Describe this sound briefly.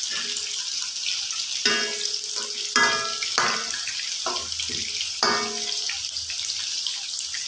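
Potato wedges deep-frying in oil in a steel wok: a steady sizzle, with a slotted metal spoon scraping and clinking against the pan as the pieces are turned.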